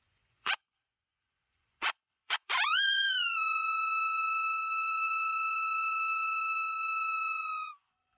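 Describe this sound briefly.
Coyote howl blown on a hand-held howler call: three short sharp barks.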